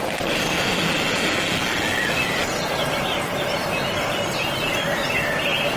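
Steady outdoor garden background hiss with faint bird chirps, and a single sharp click about half a second in.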